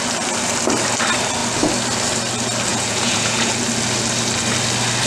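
A pot of thick chili crackling as it cooks on a gas stove while a wooden spoon stirs through it, with three light knocks of the spoon against the metal pot between a half and one and a half seconds in.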